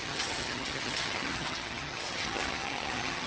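Steady rumbling room noise, with scattered soft rustles and knocks as papers are handled at the desks.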